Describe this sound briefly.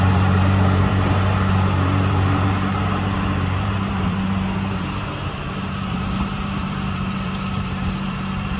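Diesel engine of a long-reach dredging excavator running under load, a steady low hum that drops and shifts several times as the machine works.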